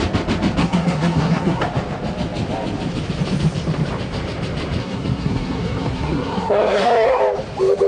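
Victorian Railways R class steam locomotive running with a rapid, even beat. Then its steam whistle sounds a long blast about six and a half seconds in, a short toot, and another blast near the end.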